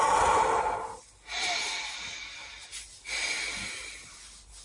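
A man breathing heavily: three long breaths, the first the loudest and each fading more than the last.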